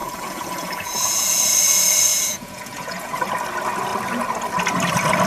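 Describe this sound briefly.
Underwater sound of a scuba diver breathing through a regulator.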